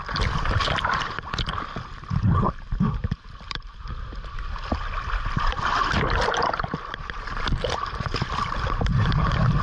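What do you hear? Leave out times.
Sea water splashing and gurgling close to the microphone, with many sharp knocks and heavier sloshes now and then.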